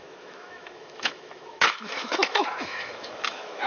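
Skateboard riding down stone steps: a sharp click about a second in, then a loud hard impact near the middle followed by a brief clatter of board and wheels.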